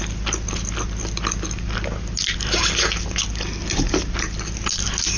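Close-miked chewing of stir-fried chowmein noodles and vegetables, a run of wet mouth clicks with louder crunchy bursts about two seconds in and again near the end, over a steady low hum.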